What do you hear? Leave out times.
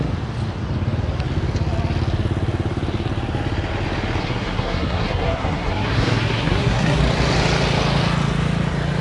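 Motorcycle engines running close by.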